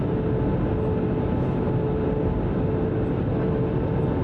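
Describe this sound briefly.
Steady cabin noise of a jet airliner in descent: engines and rushing air, heard from inside the cabin over the wing, with a thin steady tone running through it.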